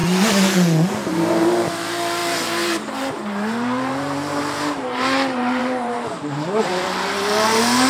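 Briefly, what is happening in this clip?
Drift car engines revving hard, their pitch rising and falling again and again as the cars slide, with tyres squealing and spinning against the pavement.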